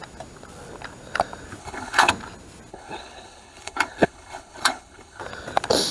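A few separate sharp clicks and knocks over quiet background, the loudest a little over two seconds in.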